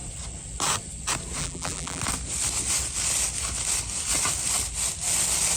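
Dry bamboo leaf litter and twigs rustling and crackling under hands. There are a few sharp snaps in the first two seconds or so, then a dense crackling rustle.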